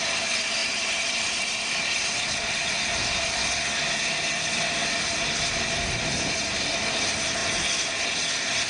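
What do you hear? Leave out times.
Steam locomotive LNER Peppercorn A1 Pacific 60163 Tornado standing at a platform with steam escaping in a loud, steady roar.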